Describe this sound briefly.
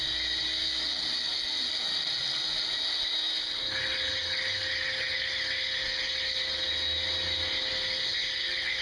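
Electric pressure washer motor running with a steady high whine over a low hum.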